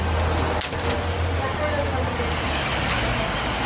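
Wood fire in a metal fire pit crackling, with a sharp pop a little under a second in, over a steady low rumble and faint distant voices.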